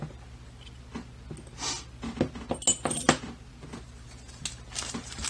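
Small metal lock parts of a disassembled Desmo lock being picked up and set down: scattered light clicks and metallic clinks, the sharpest cluster a little past the middle.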